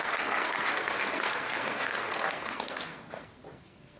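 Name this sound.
applause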